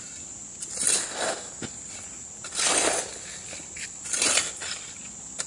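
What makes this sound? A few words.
hoe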